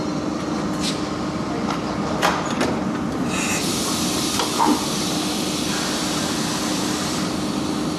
Manlleu, Barcelona, España - Estació de tren
Estació de tren
Manlleu, Barcelona, Spain, 23 May, ~04:00